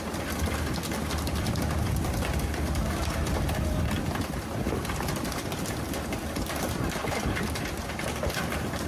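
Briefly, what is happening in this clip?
Pole-and-line tuna boat at work: a steady hiss of water spray over a low engine drone, with frequent sharp slaps and knocks as tuna and gear hit the deck.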